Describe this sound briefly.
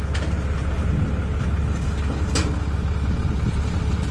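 A truck engine idling steadily, with a few short light clicks and taps over it.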